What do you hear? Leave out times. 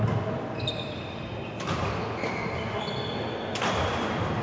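Badminton play in a sports hall.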